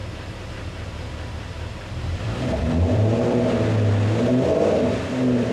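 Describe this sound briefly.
BMW E39 540i's 4.4-litre V8 heard through its quad exhaust, running on LPG. It idles.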